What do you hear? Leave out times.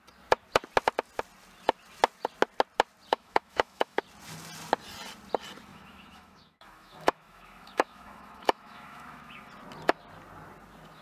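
Kitchen knife chopping on a wooden cutting board, slicing red onion and green chili, each stroke a sharp knock of the blade on the board. The knocks come in ones and twos.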